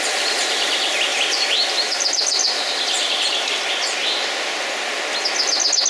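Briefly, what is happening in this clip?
Songbirds singing in spring woodland: scattered high chirps and two quick trilled phrases of rapidly repeated high notes.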